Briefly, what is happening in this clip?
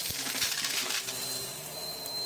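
Bissell upright bagless vacuum cleaner switching on abruptly and running on carpet, with a steady high whine over its motor hum.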